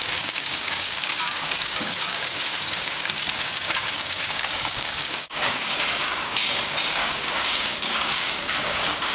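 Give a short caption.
Hailstorm: hail and heavy rain pelting down, a dense steady hiss of countless small impacts.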